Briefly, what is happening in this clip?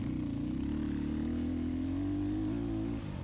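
Onboard sound of a 250 cc enduro motorcycle's engine under way, its pitch rising and falling over and over with the throttle.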